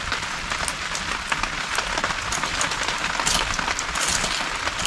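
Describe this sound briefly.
Steady rain falling, a continuous hiss with many scattered sharp drop ticks.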